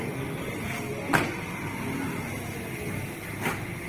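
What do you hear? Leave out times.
Steady hiss of a roti cooking on an iron tawa over a gas stove, with a few sharp taps.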